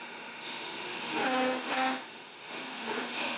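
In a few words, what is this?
wood lathe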